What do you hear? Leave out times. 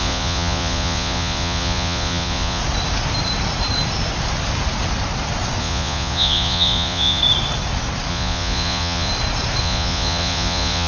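Outdoor ambience of birds chirping in several short flurries, with a thin high trill repeating now and then, over a steady bed of background noise.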